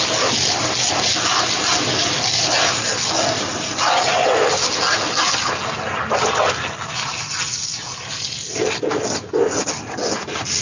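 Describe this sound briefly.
Water jetting from a garden hose spray nozzle onto a plastic lawnmower deck and wet concrete: a steady, hissing spray whose sound shifts as the jet is moved around.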